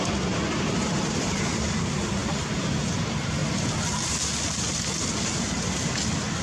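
Steady rushing outdoor background noise with no distinct source, with a short rise in hiss about four seconds in.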